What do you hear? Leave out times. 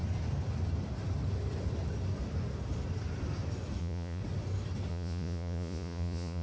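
Freight cars of a mixed freight train, mostly tank cars and covered coil cars, rolling past on the near track: a steady, loud rumble of steel wheels on rail.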